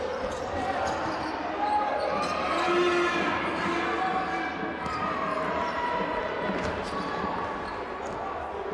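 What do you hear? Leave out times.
A basketball dribbled on a hardwood court during play, repeated bounces echoing in a large sports hall, with voices around the court.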